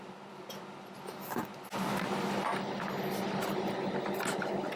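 A few sharp clicks and light scrapes from a hard plastic pistol frame being handled, over a steady low hiss; the noise level steps up about one and a half seconds in.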